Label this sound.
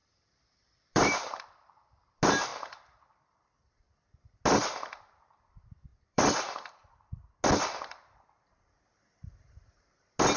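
pistol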